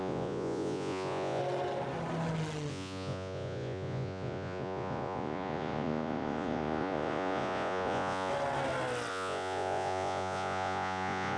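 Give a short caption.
1997 Lotus Elise GT1 race car's V8 engine running hard on track, its loud note falling in pitch several times between stretches of steady revs.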